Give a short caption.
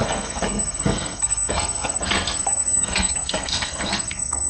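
Water trickling and splashing steadily in a small stream, close to the microphone.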